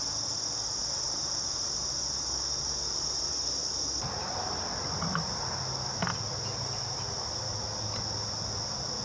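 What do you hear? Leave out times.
Steady high-pitched chorus of insects in the woods.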